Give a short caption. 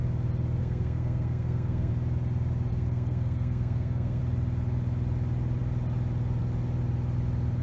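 Cessna 180 Skywagon's six-cylinder Continental O-470 engine and propeller droning steadily in flight, heard inside the cockpit, with a constant deep pitch that holds unchanged.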